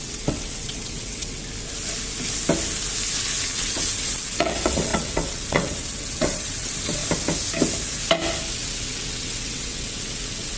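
Chopped garlic, ginger and dried red chillies sizzling in hot oil in a nonstick frying pan, growing louder about one and a half seconds in. A wooden spatula scrapes and taps against the pan as they are stirred, most often in the middle stretch and again near the end.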